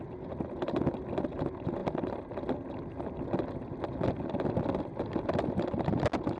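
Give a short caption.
Continuous rattling and crunching of an e-bike riding over a loose stone and gravel track, picked up through a camera mounted on the bike, with a steady mechanical hum beneath the clatter.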